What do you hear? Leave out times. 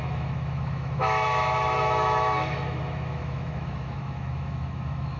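Approaching Norfolk Southern SD70ACe diesel locomotive sounding its air horn as a chord of several tones.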